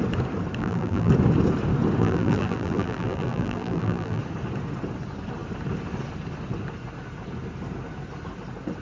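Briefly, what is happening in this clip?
BMW roadster driving slowly along a rough town street.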